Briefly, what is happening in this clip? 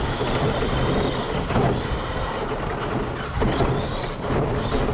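Electric RC car motor whining, its pitch rising and falling again and again as the throttle is worked, over a steady rumble of the tyres on a dirt track, picked up by a camera mounted on the car.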